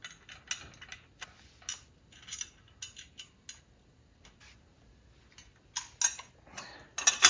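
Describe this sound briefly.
Steel aerator knives and spool parts clinking and clanking against each other as they are fitted onto the spool assembly and bolted, in scattered bursts of sharp metallic knocks.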